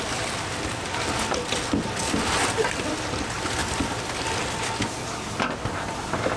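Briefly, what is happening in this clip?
Sauce-coated fried chicken being tossed by a gloved hand in a stainless steel bowl: wet, sticky squelching and shuffling, with a few sharp clicks and knocks from the metal bowl and tray over steady background noise.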